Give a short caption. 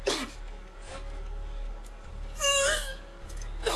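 A woman coughing, gagging and choking in a string of short strained bursts.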